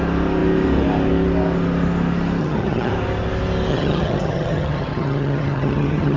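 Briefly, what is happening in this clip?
Motor vehicle engine running close by, a steady low hum.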